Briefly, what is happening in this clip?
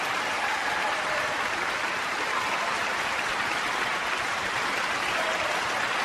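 Large concert hall audience applauding steadily after a performance, dense continuous clapping.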